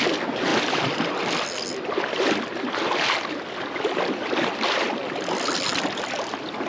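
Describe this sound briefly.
Fast river current rushing and splashing around a wader's legs, with wind buffeting the microphone in uneven surges.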